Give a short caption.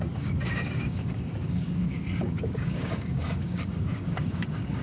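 Plastic MIG wire spool being fitted by hand onto the wire feeder's spindle: scattered light clicks and knocks of plastic against the hub, over a steady low hum.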